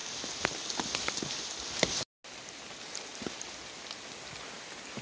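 Rain falling, a steady hiss with irregular sharp drop ticks close by. The sound cuts out completely for a moment a little over two seconds in, then resumes a little quieter.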